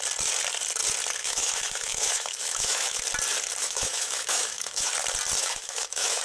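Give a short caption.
Cockles in their shells being stir-fried in a metal wok: a steady sizzle with the shells clattering against each other and the pan, and a metal spoon scraping and knocking as they are tossed.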